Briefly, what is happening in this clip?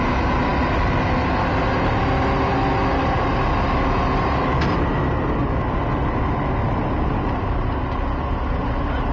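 A heavy engine runs loudly and steadily at a constant speed.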